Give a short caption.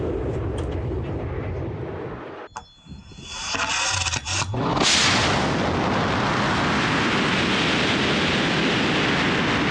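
N-class rocket motor igniting with a sudden blast and a loud roar that falls in pitch as the rocket climbs away from the pad. After a brief drop-out, the roar starts again suddenly, now mixed with rushing wind, and stays steady and loud as the rocket climbs.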